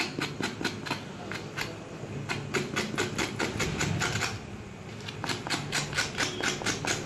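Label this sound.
knife scraping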